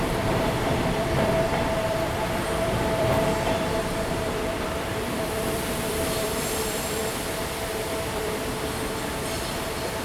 Yuli Township, Hualien County - under the railway tracks
Traffic Sound, Train traveling through the sound, under the railway tracks
Zoom H2n MS+XY
Yuli Township, Hualien County, Taiwan, 9 October 2014